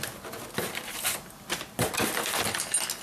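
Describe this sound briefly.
Plastic parts bags rustling and crinkling as a hand rummages in a cardboard box, with small hard parts clicking inside the bags.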